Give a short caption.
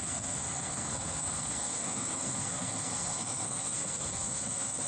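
Small steam tank locomotive blowing off steam.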